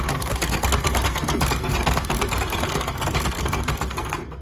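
A 48-pin Sentro plastic circular knitting machine being cranked by hand: a fast, steady clatter of its plastic needles and gear ring, stopping shortly before the end.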